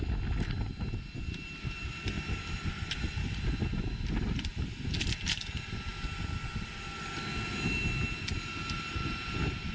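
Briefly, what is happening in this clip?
Steady aircraft turbine whine over a loud, fluctuating rumble, with sharp metallic clicks from a door-mounted machine gun being worked by hand.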